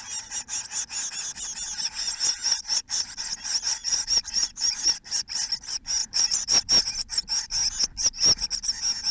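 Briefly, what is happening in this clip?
Blue tit nestlings begging in a nest box: a loud, unbroken chorus of rapid, high-pitched rasping calls.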